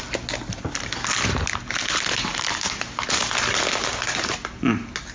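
Crinkly plastic bag of cassava puffs rustling as a hand rummages in it and pulls some out, in a run of quick crackling rustles.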